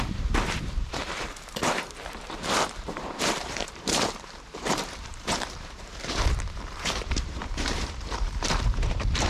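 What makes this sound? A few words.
footsteps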